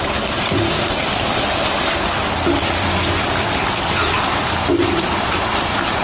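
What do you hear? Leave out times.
Duritas (wheat-flour snack rounds) deep-frying in hot oil, a steady high sizzle.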